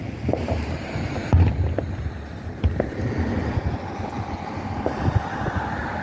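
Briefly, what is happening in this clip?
Aerial firework shells bursting overhead.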